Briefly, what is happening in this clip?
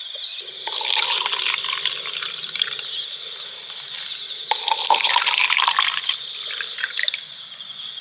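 Green tea poured from a plastic bottle into three plastic cups in turn.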